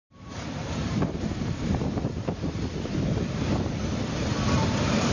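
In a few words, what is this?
motorcycle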